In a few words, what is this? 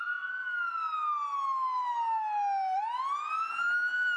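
fire engine siren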